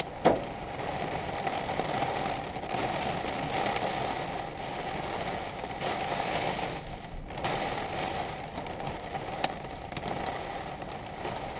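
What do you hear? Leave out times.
Storm rain on an RV.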